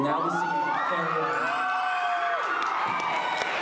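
A school concert audience cheering and shouting, many voices overlapping in long held whoops and calls at a steady, loud level.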